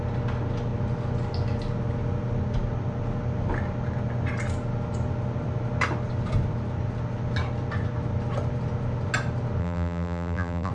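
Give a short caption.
Scattered light metallic clinks and clatter of canning lids being taken from hot water and set onto filled glass jars.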